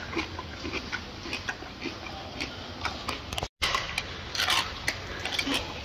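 Silverback gorilla eating a banana: irregular wet clicks and smacks of its lips and mouth as it chews.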